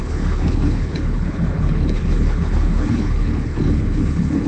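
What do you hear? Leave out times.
Sport-fishing boat's engine running steadily, with wind on the microphone.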